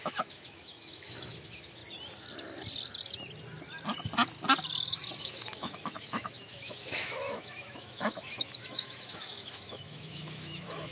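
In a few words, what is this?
duck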